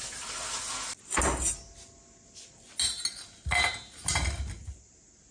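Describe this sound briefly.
Kitchen utensils clinking: a spoon taps against a glass mixing bowl over a steady background hiss.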